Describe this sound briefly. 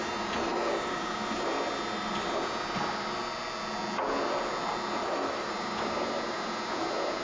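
Chevalier FSG-1228AD automatic surface grinder running its automatic cycle: the spindle and power feeds hum steadily while the table traverses.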